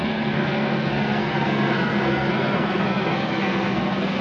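Electric motor and propeller of a balsa RC model Cessna running with a steady whine during its takeoff roll.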